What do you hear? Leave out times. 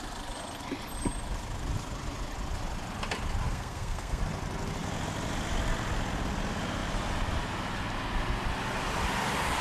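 Tram running on its rails, heard from on board.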